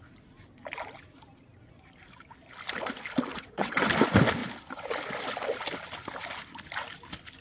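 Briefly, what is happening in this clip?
Shallow water splashing and sloshing as a cast net is gathered by hand and hauled out, with water trickling and dripping from the mesh.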